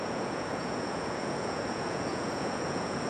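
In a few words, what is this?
frog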